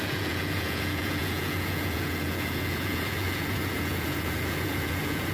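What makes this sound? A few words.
combine harvester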